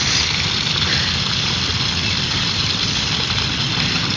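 Water running steadily from a garden hose pipe as a man drinks from its stream, over a steady low rumble.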